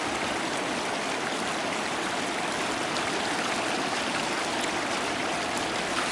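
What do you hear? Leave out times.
Steady rushing of a swollen, muddy river in flood, water pouring over and around rock.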